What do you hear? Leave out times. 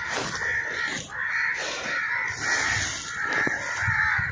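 Crows cawing repeatedly over a steady chorus of other bird calls, with rustling and footsteps as someone walks through a wheat field.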